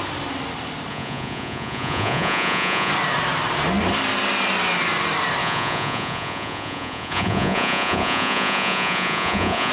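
Chevrolet Caprice police car's 6.0-litre LS V8 idling and revved briefly four times, each rev rising quickly and dropping back to idle. It runs smoothly and quietly, with no ticking or bearing noises from the accessories, which the owner takes as a sign of an engine in very good condition.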